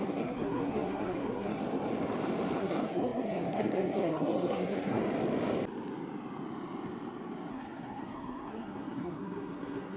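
A loud, steady rushing noise that starts abruptly, drops to a lower level about six seconds in, and carries on to the end.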